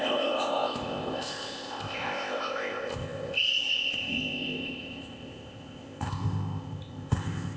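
A referee's whistle blown once in a sports hall, a sudden high blast about halfway through that trails off in the hall's echo, signalling the serve. Near the end, a volleyball bounces twice on the court floor with two heavy thuds.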